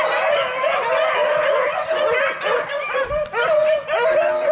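A pack of rabbit beagles baying and yipping together, many dog voices overlapping with no break.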